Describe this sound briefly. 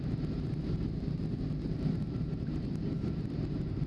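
Jet airliner engines heard from inside the cabin during the climb after takeoff: a steady low drone.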